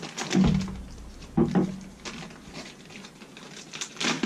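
Clear plastic bag crinkling and rustling as hands tear it open, with several sharp crackles and a few light knocks from the steel tool holder inside.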